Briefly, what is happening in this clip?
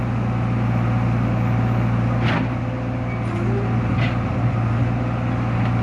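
JCB 3DX backhoe loader's Kirloskar diesel engine running steadily while the backhoe digs, with scattered clanks and knocks from the bucket working through stony soil.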